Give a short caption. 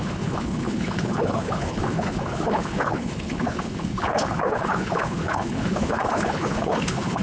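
Underwater ambience.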